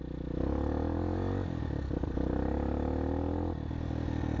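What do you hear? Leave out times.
X-Pro Vader 125cc four-stroke single-cylinder motorcycle engine running under way.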